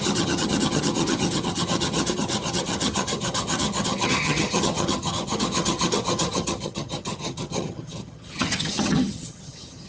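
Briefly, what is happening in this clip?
Felt-tip marker scribbling rapidly back and forth on paper while colouring in a picture.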